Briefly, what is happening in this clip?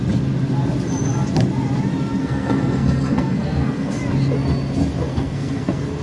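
Eastern Railway EMU local train running past close by, a steady rumble and clatter of wheels on rail.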